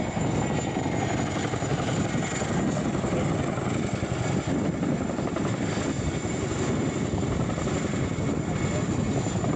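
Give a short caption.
Boeing CH-47 Chinook tandem-rotor helicopter flying past close by, its rotors and twin turboshaft engines making a loud continuous noise with a high, steady turbine whine over it.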